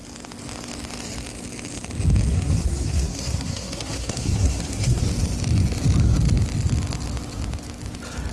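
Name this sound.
chemical fire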